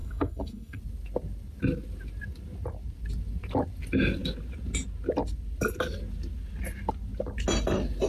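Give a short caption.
Close-up eating sounds: chewing and wet mouth smacks on boneless chicken feet in sweet soy sauce, with many short clicks spread through.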